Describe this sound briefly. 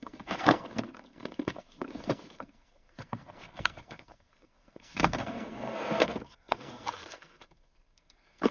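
Rummaging through plastic storage tubs: irregular knocks and clatters of plastic lids and bins and of boxes being shifted.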